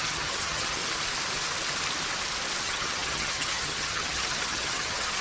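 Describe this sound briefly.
Steady, even hiss of rushing water, unchanging in level, like rain or a nearby waterfall.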